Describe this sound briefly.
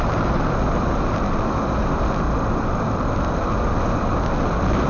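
Honda car driving, heard from inside the cabin: steady, loud road and engine noise.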